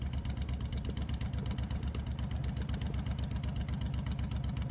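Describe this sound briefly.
Honda Fury's V-twin running through a Cobra Speedster Swept aftermarket exhaust as the motorcycle is ridden at low speed.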